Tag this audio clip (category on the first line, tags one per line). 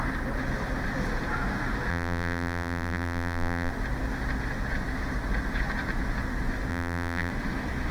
Soundscapes > Nature
modified-soundscape
sound-installation
weather-data
soundscape
alice-holt-forest
artistic-intervention
raspberry-pi
nature
field-recording
data-to-sound
phenological-recording
Dendrophone
natural-soundscape